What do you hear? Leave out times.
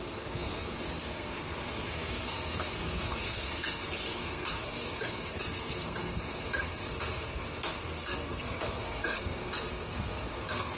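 Food sizzling in a hot wok while stir-frying, with a metal spatula scraping and clanking against the pan many times.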